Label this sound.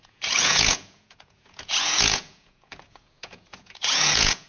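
impact driver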